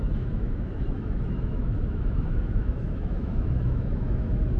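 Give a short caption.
City street traffic.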